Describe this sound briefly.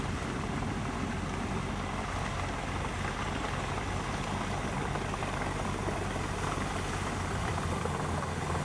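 Steady engine drone of a river passenger boat under way, mixed with city traffic noise.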